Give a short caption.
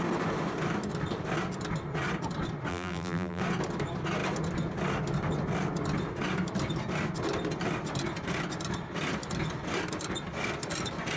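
Electric date pitting machine running.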